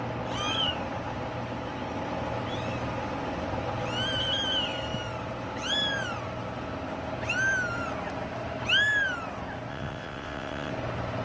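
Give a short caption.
Young kittens mewing.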